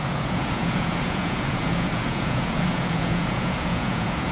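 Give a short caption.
Steady loud mechanical drone with a low, slightly wavering hum, the background noise of an underground train platform.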